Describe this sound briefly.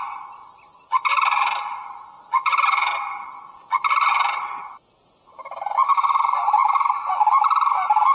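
Recorded sandhill crane calls played from a phone speaker, really loud.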